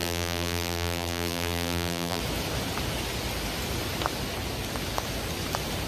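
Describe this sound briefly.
Steady rain hissing on wet pavement and puddles, with scattered single sharp drop taps.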